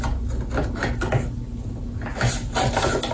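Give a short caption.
Irregular faint clicks and rubbing of a plastic snap-fit end cover on a Brother XR9550 sewing machine as it is pried and worked loose by hand, its clips resisting.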